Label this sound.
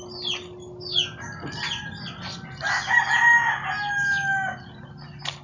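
rooster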